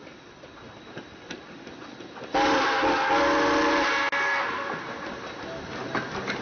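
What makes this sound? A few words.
steam locomotive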